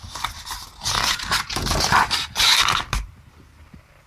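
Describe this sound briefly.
A page of a picture book being turned by hand: paper rustling and sliding.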